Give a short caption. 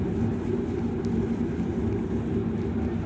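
A steady low mechanical hum, even in level throughout, with a few faint clicks.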